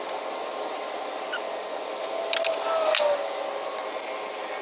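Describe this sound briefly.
Scattered metallic clicks and knocks of hand tools (socket, extension and U-joint on a ratchet) being fitted and worked on a spark plug deep in the engine bay.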